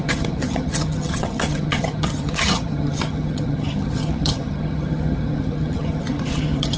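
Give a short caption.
Tarot cards being shuffled and handled.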